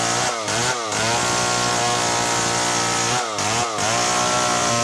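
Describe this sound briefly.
Two-stroke chainsaw cutting through the base of a tree trunk at high revs. Its pitch keeps dipping and rising again as the chain bites into the wood and frees.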